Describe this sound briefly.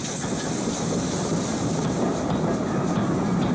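Steam train passing close by.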